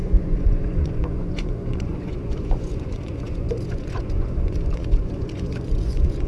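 Boat's outboard engine idling with a steady low hum, with wind buffeting the microphone and a few faint clicks.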